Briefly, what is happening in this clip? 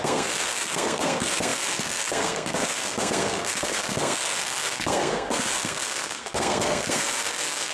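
Aerial fireworks bursting in rapid succession: many sharp bangs close together.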